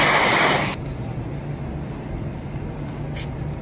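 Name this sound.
hot air station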